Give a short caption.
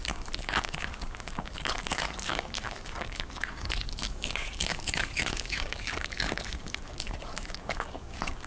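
Pomeranian crunching and chewing small treats right at the microphone: a quick, irregular run of crisp crunches that goes on almost without a break.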